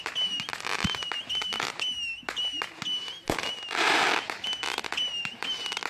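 Repeating aerial fireworks firing a rapid series of sharp pops, with short high whistles recurring between them. A louder crackling burst comes about three and a half seconds in.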